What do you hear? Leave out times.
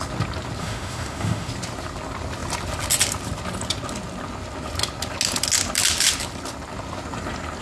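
Vegetables and meat simmering and sizzling in their own juice under a heap of raw cabbage in a large pot, a steady soft hiss with light crackles.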